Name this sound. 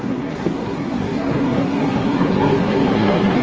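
traffic ambience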